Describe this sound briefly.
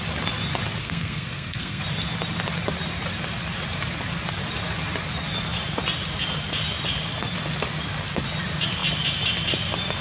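Rain dripping on wet vegetation: a steady hiss with a few sharp ticks scattered through.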